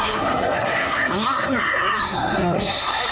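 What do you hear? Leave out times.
Spectators and coaches yelling over one another during a wrestling bout, several raised voices at once.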